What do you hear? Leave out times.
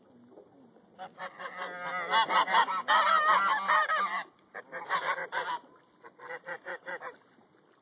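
Greylag geese honking.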